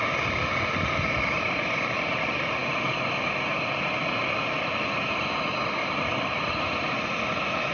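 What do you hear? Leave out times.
Handheld gas brazing torch burning steadily with a continuous hiss as it heats the compressor's brazed pipe joints to unbraze them for removal.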